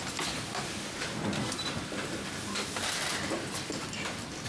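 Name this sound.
clicks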